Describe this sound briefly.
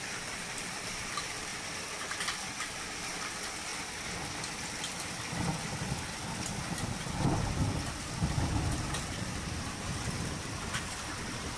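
Heavy downpour mixed with hail: a steady dense hiss with scattered sharp ticks of hailstones striking.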